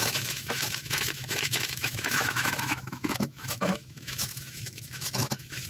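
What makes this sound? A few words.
dried paste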